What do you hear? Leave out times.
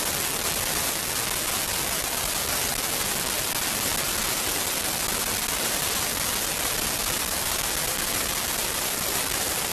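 Steady, loud hiss of static, like white noise, unbroken and unchanging, strongest in the high treble.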